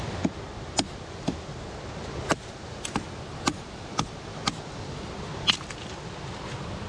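About nine sharp knocks or taps, most about half a second apart with a few longer gaps, over a steady rush of wind and surf.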